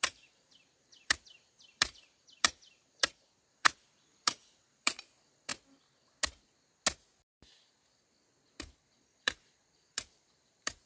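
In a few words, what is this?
hoe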